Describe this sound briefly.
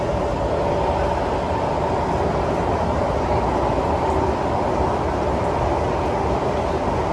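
Steady cabin noise inside a Singapore MRT train carriage.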